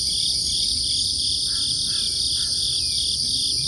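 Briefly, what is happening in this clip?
Insects, crickets among them, chirping steadily in the marsh.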